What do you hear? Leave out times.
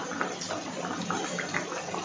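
Dhokla cutlets deep-frying in hot oil, a steady quiet sizzle full of tiny crackling pops, with a few sharper ticks here and there.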